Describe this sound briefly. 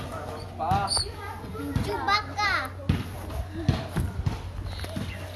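Children playing, with high children's calls and squeals now and then over scattered thuds and knocks.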